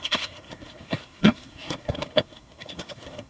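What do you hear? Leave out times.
Masking tape being pulled off the roll, torn into strips and pressed on, with spring clamps clicking into place while guitar binding is glued and taped around the edge of the top: irregular short rips and sharp clicks with quiet gaps between.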